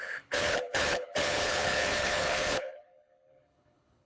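Three-chime brass steam whistle on a live-steam boiler, pulled by its cord: a soft puff, two short blasts, then one long blast of about a second and a half. It sounds a chord over the rush of steam, and the chord hangs on faintly for a moment after the steam cuts off.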